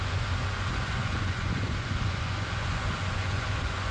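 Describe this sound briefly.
Air hissing out of a car tyre through a dial-gauge tyre deflator.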